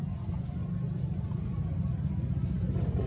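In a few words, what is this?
motor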